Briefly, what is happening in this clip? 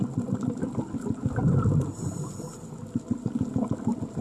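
Scuba diver breathing through a regulator underwater.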